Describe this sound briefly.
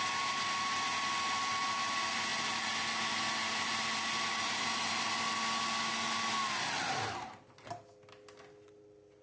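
Food processor motor running steadily, blending flour, sugar and butter into a fine crumb, its whine rising slightly in pitch.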